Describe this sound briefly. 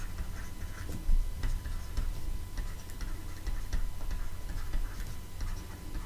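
Stylus tapping and scratching on a drawing tablet during handwriting: a scatter of small, irregular ticks over a low rumble.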